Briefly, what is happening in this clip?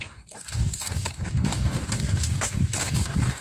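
Water splashing and trickling beside a small boat as a line is hauled in by hand, with scattered irregular knocks and bumps against the hull.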